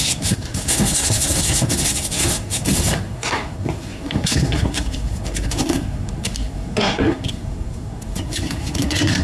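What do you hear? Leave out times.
A hand tool scraping caked dirt and grime off the metal housing of an old Toshiba electric drill, in repeated irregular strokes of varying length.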